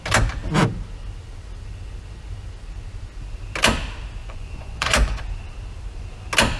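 Fuel tank selector push-button on a 1997 Ford F-350's dash being pressed, four sharp clicks a second or more apart, switching between the front and rear tanks with the ignition on. No fuse pops: the short that used to blow the selector valve's fuse is cured.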